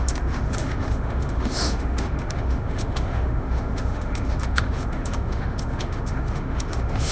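Several people chewing and slurping ramen noodles, with many small mouth clicks and short slurps about one and a half seconds in and twice near the end, over a steady low rumble.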